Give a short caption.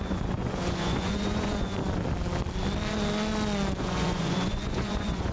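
Quadcopter's electric motors and propellers humming, heard from on board, the pitch wavering up and down continually as motor speeds change, with a thin high whine and wind noise on the microphone.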